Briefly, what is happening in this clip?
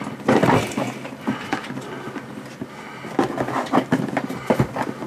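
Hands working a tight-fitting cardboard board-game box lid loose: faint scuffs and scrapes of cardboard.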